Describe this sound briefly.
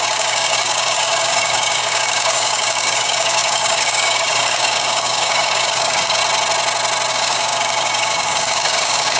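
Early-1930s Dunlop scroll saw, belt-driven from a separate electric motor, running steadily at its single speed while its blade cuts through a small piece of wood.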